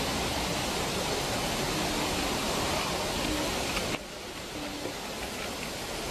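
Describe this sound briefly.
Steady rushing noise of a waterfall's falling water.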